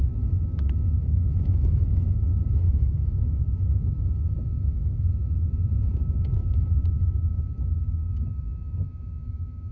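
Steady low rumble of a car's engine and road noise heard from inside the moving car's cabin, easing slightly near the end. A faint steady high tone runs beneath it.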